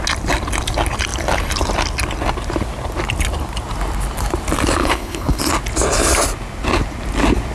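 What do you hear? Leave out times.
Close-miked chewing and biting of grilled pork belly and gochujang-glazed deodeok root, with many short crunchy clicks and crackles throughout.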